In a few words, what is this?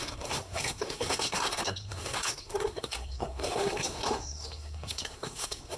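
scrap metal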